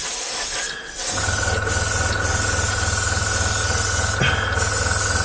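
Gaahleri GHAD-68 trigger airbrush hissing as it sprays a thinned gloss coat, with a few short breaks where the trigger is let off. About a second in, a steady low hum with a higher steady tone starts underneath and keeps going.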